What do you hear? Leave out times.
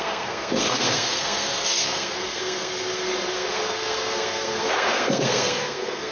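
Pneumatic valve and diving nozzle of a semi-automatic liquid filling machine actuating.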